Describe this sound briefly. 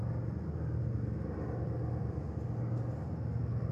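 Piston engines of World War II-era propeller warplanes droning overhead as a pair flies past, a steady low drone that grows slowly louder.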